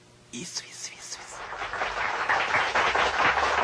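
A man whispering a few words, followed by a noisy wash that builds and grows louder toward the end.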